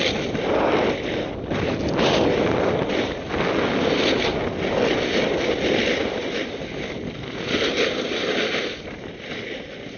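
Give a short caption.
Snowboard scraping and hissing over packed snow, in repeated surges as the board's edge bites on each turn.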